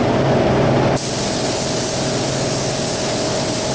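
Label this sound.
spray gun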